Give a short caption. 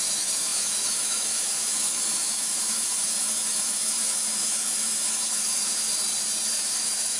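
AMIX PT-100 horizontal band sawmill running: its electric drive motor and spinning band blade give a steady high hiss.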